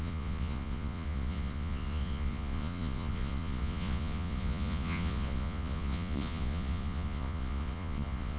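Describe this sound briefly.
Steady low rumble of a bus engine idling at the stop, with a few sharp clicks scattered through it and faint voices in the background.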